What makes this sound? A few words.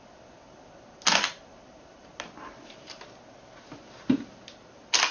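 camera shutter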